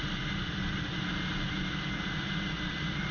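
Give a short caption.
1988 Ducati Paso 750's V-twin engine running under way at a moderate pace, with rushing wind over a helmet-mounted camera. The engine note steps up and down a few times as the speed changes.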